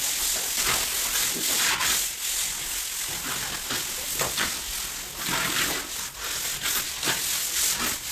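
Wooden straightedge (runda) scraped over fresh cement plaster on a wall in repeated irregular strokes, levelling off the wet mortar.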